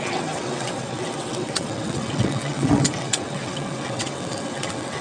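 Cockpit noise of a Boeing 737-200 taxiing: a steady hum from its running Pratt & Whitney JT8D engines, with scattered light clicks and rattles and a low thump about three seconds in.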